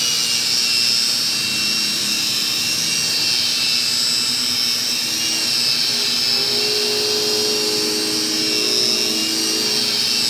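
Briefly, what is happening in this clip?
Rotary polisher with a wool pad running steadily against a car's oxidized single-stage lacquer paint, cutting away the oxidation: a steady high-pitched whine that starts abruptly.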